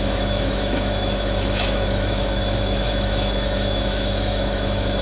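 Steady electrical hum and hiss of room tone, with one faint click about two seconds in.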